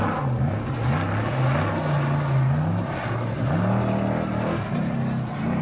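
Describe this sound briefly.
Off-road race truck engines revving hard, the pitch rising and falling over and over.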